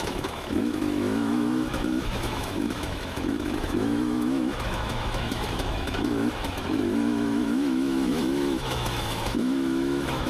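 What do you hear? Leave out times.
Husqvarna TE250i fuel-injected 250 cc two-stroke enduro motorcycle being ridden, its engine revving up and down over and over as the throttle is worked.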